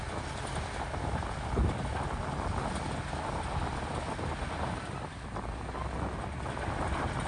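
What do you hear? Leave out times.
Komatsu D61PX crawler bulldozer's diesel engine running steadily under load, with a few sharp clanks from the machine now and then.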